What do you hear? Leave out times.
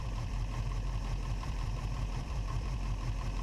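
Vintage car's engine running steadily at low speed, a deep even rumble with no revving, heard close up from the car's hood.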